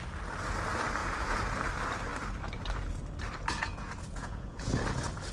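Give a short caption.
Garden cart wheels rolling over loose gravel, with footsteps crunching alongside, as a steady crunching noise.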